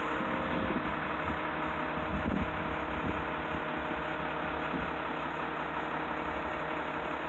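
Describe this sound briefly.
Bucket truck's engine running steadily at idle.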